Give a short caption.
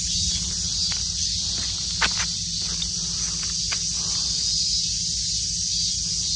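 Steady, high-pitched chorus of insects droning in the open air, with a few faint ticks or footsteps.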